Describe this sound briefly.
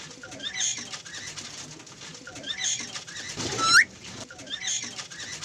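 A green Psittacula parakeet calling and chattering: a run of short shrill squawks and chirps with sweeping pitch, mixed with mumbled speech-like attempts.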